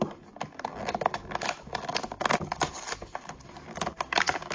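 Clear plastic blister packaging crinkling and crackling as it is pulled open by hand, with a dense run of irregular snaps and rustles.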